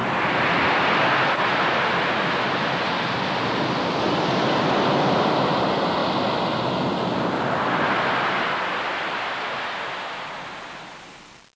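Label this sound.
rushing noise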